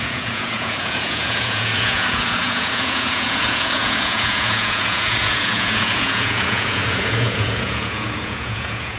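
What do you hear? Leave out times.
TT-scale model train running on the layout: the small locomotive motor and wheels on the rails give a continuous whirring hiss.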